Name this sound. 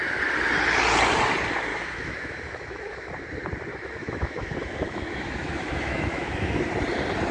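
car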